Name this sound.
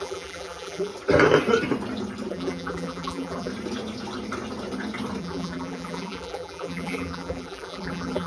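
draining water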